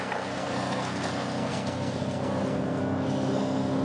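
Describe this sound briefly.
An engine running steadily at a constant speed, with faint wavering tones above its steady hum.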